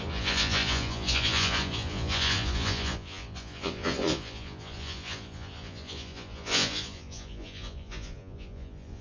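Dry laundry rustling as it is pulled off a plastic pinch hanger, with the plastic clips clicking and one sharp snap about two-thirds of the way in.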